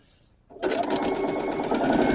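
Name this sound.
sewing machine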